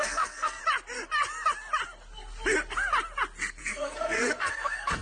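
People laughing: a string of high-pitched laughs.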